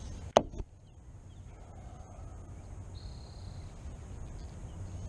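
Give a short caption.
Hands working a Shimano Curado baitcasting reel right by the microphone: rubbing and handling rumble.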